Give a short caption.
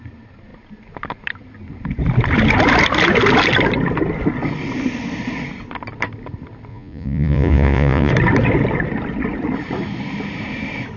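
Scuba diver breathing through a regulator underwater.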